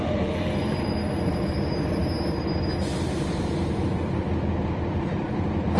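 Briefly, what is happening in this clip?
Cabin sound aboard a NABI 40-SFW transit bus with its Cummins ISL9 inline-six diesel running: a steady engine drone and rumble.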